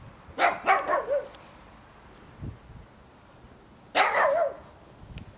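Pug barking in two bursts: a quick run of short barks about half a second in, then one longer bark with a wavering pitch a few seconds later.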